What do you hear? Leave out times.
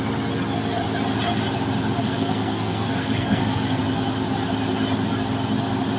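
Tractor-driven wheat thresher running steadily while threshing wheat, powered by a Massey Ferguson 240 tractor's diesel engine, with an even engine drone under the threshing drum's rushing noise.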